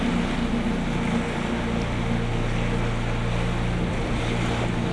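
Rushing white water of shallow river rapids churning around a wooden boat, with steady low tones underneath.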